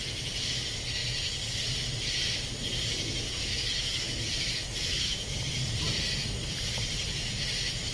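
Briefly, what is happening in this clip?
Chorus of night-singing insects: a steady high-pitched buzzing that pulses in an even rhythm, with a low rumble underneath.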